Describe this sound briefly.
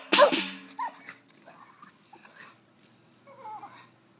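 A dog barking in bursts.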